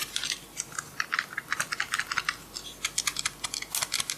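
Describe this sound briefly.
Rapid plastic clicking from fingers pressing and tapping a scientific calculator close to the microphone, in quick runs broken by a few short pauses.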